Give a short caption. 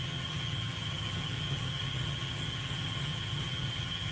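Steady low electrical hum and hiss with a thin, unchanging high whine.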